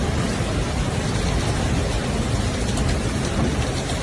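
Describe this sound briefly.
Heavy thunderstorm rain pouring down steadily: a dense, even hiss of rain.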